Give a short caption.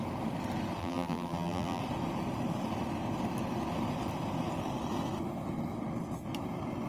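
Gas torch on a butane cassette canister burning with a steady rush of flame, blown onto lumps of charcoal to light them.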